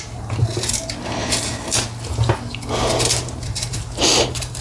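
Kitchen knife cutting and scraping the peel off cassava roots: irregular quiet scrapes and clicks, with a faint steady hum underneath.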